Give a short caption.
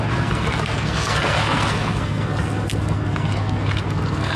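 A boat engine droning steadily over the water.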